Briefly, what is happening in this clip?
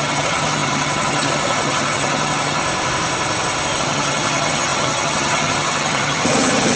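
Fire trucks' diesel engines running steadily, a hum of several even tones.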